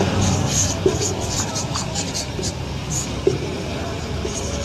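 Marker pen writing on a whiteboard: short, faint strokes and light ticks of the felt tip on the board.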